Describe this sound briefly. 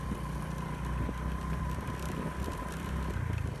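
Scooter engine running while riding, heard from the rider's own bike, with a steady high whine over it.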